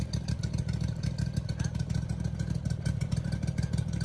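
Honda GX620 20 hp V-twin engine running steadily, a fast, even stream of firing pulses, while its charging circuit is tried on a car battery.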